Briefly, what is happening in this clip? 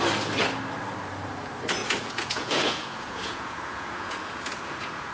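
A few light clicks and knocks of hand tools and metal parts being handled at a car's rear suspension.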